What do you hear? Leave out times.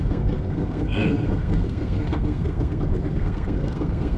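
A fishing boat's engine running at a steady idle, a constant low drone with a hum, mixed with wind and water noise and scattered light ticks.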